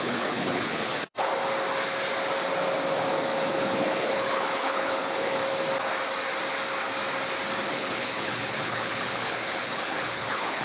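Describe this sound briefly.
Pet grooming blower running steadily through its hose nozzle, drying a cat's wet fur: a constant rush of air with a steady motor whine.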